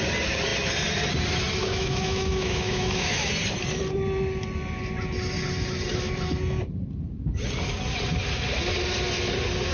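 Small electric motors of an RC Volvo EC160E excavator model whining steadily as the boom and arm move, in a few stretches with short pauses between.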